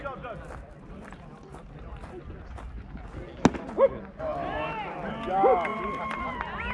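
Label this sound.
baseball bat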